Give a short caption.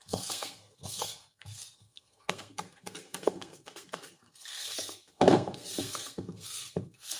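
Wire whisk beating thick chocolate cupcake batter in a bowl: quick, irregular strokes scraping and clicking against the bowl, with a few louder knocks and brief pauses.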